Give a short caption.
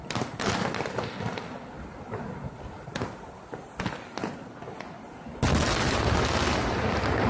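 Aerial firework shells bursting in a dense barrage. A lighter scatter of bangs comes first.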